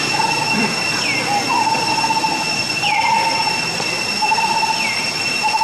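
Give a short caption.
Forest ambience of insects and birds.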